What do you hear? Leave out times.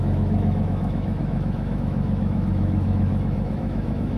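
Straight-piped Kenworth W900 semi truck's diesel engine with a steady low rumble, idling.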